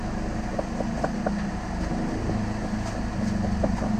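Light clicks and taps of a plastic pry tool working around a smartphone's frame, heard over a steady low hum.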